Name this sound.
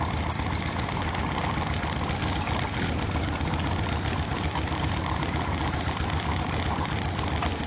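motorcycle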